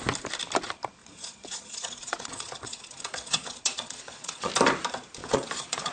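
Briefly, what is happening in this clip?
Wooden stir sticks scraping and clicking irregularly against the inside of plastic cups as epoxy resin is mixed with pigment.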